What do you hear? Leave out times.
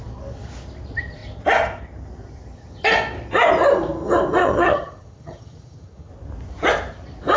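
Dogs barking in many short, sharp barks at irregular intervals.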